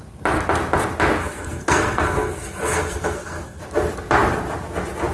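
Chalk writing on a chalkboard: an irregular run of sharp taps and short scratchy strokes as letters are written.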